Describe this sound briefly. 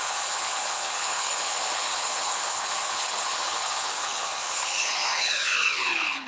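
Makita sliding miter saw cutting a piece of window-trim header cap to length.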